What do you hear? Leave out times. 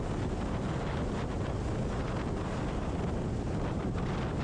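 Steady, loud wind rush buffeting the microphone on a motorcycle at highway speed, about 70 mph, mixed with road noise. There is no engine note: the Zero is an electric motorcycle.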